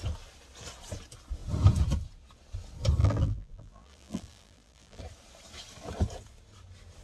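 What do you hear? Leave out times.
Padded down jacket rustling and brushing close to the microphone as someone moves about in the car, with irregular soft thumps.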